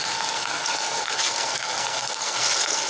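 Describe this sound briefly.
Pair of live-steam model Shay geared locomotives running: a steady hiss of steam with scattered small clicks.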